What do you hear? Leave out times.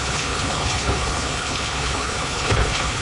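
Food sizzling steadily in a frying pan as it is stirred.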